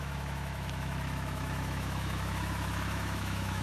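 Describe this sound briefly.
Store 404 tractor's diesel engine running as it drives through mud, growing louder as it comes close.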